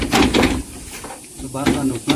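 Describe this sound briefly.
Knocks and clatter of sheep being lifted and shifted onto the slatted wooden bed of a caged pickup truck, many sharp knocks in irregular runs, with people talking low.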